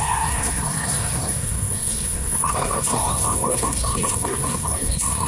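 A rooster crowing once, held for about a second and a half near the start, then chicken clucking in a quick run of short repeated notes. A tennis ball is struck sharply by a racket near the end.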